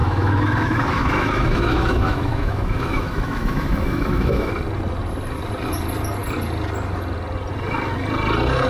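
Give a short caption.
Motorcycle engine running under way while riding, with wind noise rushing over the handlebar-mounted microphone.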